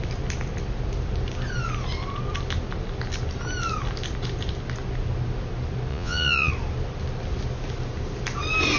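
A kitten mewing: four short high mews a couple of seconds apart, each rising then falling in pitch, the last the loudest. Faint clicks of a kitten eating wet food from a bowl run underneath.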